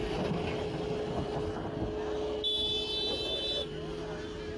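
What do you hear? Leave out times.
A JCB backhoe loader's engine runs with a steady droning tone as it works close by, under the chatter of a crowd.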